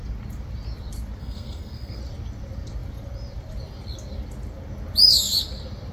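Small birds chirping faintly in short high notes, with one much louder chirp about five seconds in.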